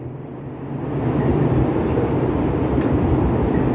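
Steady low rumble with a faint hum underneath, dipping at first and then swelling about a second in and holding even.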